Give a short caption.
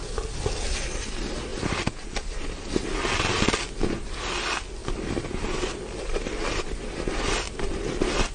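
Frozen ice being bitten and chewed right at the microphone: dense crunching and crackling, bite after bite.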